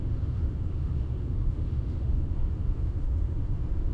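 Wind rumbling on an action camera's microphone: a steady low noise that rises and falls unevenly, with a few faint high chirps above it.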